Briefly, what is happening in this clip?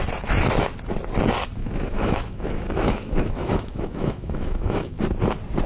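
Biting off and chewing a chunk of freezer frost, picked up close by a clip-on microphone.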